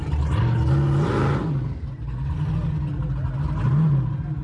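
Vehicle engine running loudly, revving up and back down about a second in and again near the end, with voices of people around.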